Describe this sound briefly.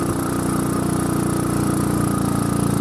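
Motorcycle engine running steadily while the bike is ridden along a road.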